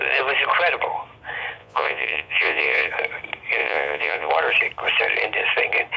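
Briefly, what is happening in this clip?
Only speech: a person talking steadily, with a thin, telephone-like sound.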